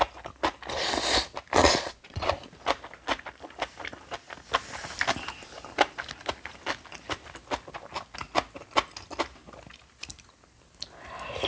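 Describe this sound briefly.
A person chewing crunchy food close to the microphone, most likely bibimbap mixed with crisp seasoned aged cucumber (nogak). There are many sharp crunches and wet mouth clicks, with a few louder, longer crunching bursts.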